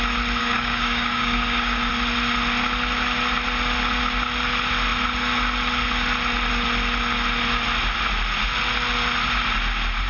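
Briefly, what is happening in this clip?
Onboard sound of a large electric RC floatplane in flight: the motor and propeller give a steady hum over loud rushing airflow on the wing-mounted camera.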